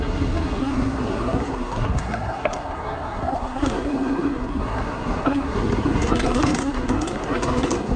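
Mountain bike rolling fast down a dirt and rock trail: tyres on dirt and loose stones, the rear freehub buzzing steadily as it coasts, and sharp rattles of the chain and bike over bumps, with wind rumbling on the microphone.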